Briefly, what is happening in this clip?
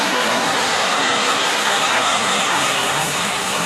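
A GWR diesel multiple unit's engines running with a steady drone as the train moves off along the platform.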